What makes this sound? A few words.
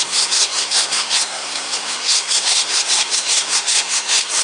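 hand saw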